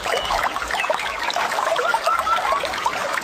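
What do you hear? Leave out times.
A small stream trickling and flowing steadily.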